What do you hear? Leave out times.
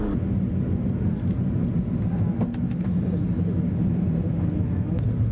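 Car interior.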